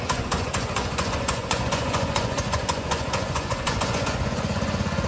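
Brand-new Harbor Freight Predator 224 single-cylinder four-stroke engine running steadily on a go-kart frame, with an even, regular firing beat.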